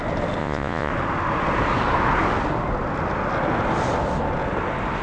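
Longboard wheels rolling over asphalt and paving, a steady rough rumble, with street traffic swelling past about one and a half seconds in. A short knock near the end.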